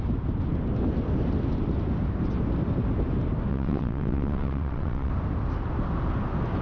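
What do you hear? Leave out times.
Steady wind buffeting the microphone of a suction-mounted action camera on a moving car, over the rumble of road and tyre noise.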